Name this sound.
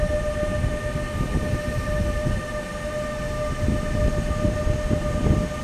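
freight train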